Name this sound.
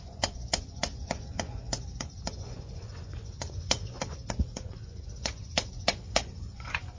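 stone tapping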